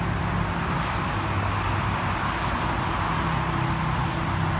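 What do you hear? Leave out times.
Steady freeway traffic noise: cars and trucks passing continuously on a multi-lane highway, with a low engine hum rising and falling under the tyre noise.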